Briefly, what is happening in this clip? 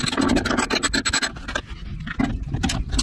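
Hand tools on tight 10 mm bolts: a ratchet wrench clicking rapidly.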